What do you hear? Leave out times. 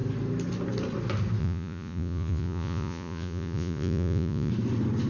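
Plastic wrapping crinkling and crackling as it is cut and peeled off a spool of MIG welding wire, with sharp clicks early on from a box cutter.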